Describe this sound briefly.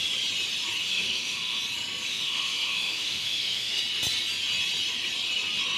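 Steel sword blade pressed against a motor-driven grinding wheel to sharpen its edge.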